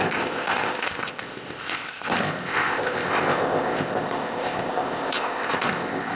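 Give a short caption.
Skateboard wheels rolling over rough street pavement and sidewalk bricks, broken by about eight sharp clacks of the board striking the ground as the skaters pop and land tricks.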